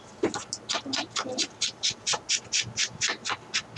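A handheld paper distressing tool scraped along the edge of cardstock, in quick short strokes, about five a second, roughing up the edge of the album cover.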